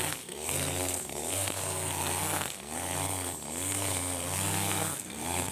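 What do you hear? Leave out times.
Husqvarna 542RBS 42cc two-stroke backpack brush cutter running hard with 2.2 mm nylon line, cutting thick, tall grass.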